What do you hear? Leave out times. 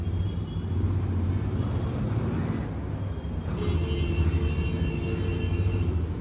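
Road traffic.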